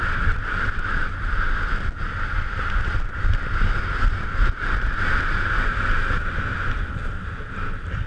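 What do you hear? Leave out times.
Skis scraping and chattering over wind-crusted snow on a downhill run, with wind rushing over the action camera's microphone.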